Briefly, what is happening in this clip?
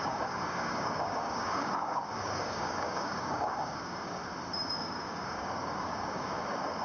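Steady city traffic noise, a continuous hum of passing vehicles with no single event standing out.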